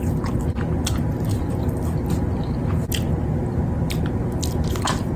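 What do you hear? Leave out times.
Close-up mouth sounds of someone eating buttered crab leg meat.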